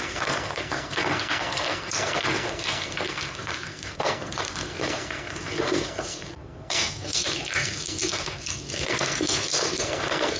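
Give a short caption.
Molded blocks of reformed gym chalk crushed and crumbled in bare hands: dry, dusty crunching and crackling that comes in irregular handfuls, with a few brief pauses between squeezes.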